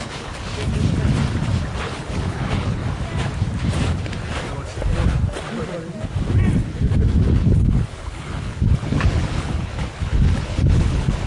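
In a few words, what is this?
wind noise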